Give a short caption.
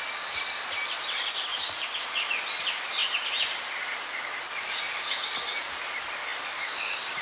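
Birds singing over a steady background hiss.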